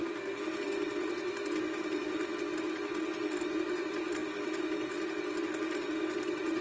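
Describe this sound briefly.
Electric stand mixer running at a steady speed, its flat beater stirring dry flour and sugar in a steel bowl.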